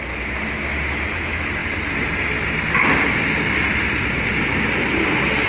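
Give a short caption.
Hino FM heavy truck's diesel engine running as the truck rolls off a ferry ramp.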